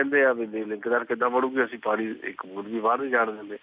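Only speech: a man talking continuously, with a short pause just before the end.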